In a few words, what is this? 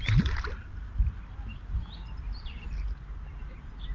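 fish splash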